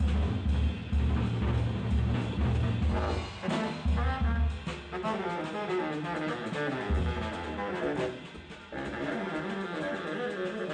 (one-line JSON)
{"title": "Cologne, atelier concert - Köln, atelier concert", "description": "excerpt from a private concert, may 27, 2008.\ndirk raulf, bass saxophone, and frank koellges, drums, playing a version of Thelonious Monk's \"Well You Needn't\".", "latitude": "50.96", "longitude": "6.96", "altitude": "49", "timezone": "GMT+1"}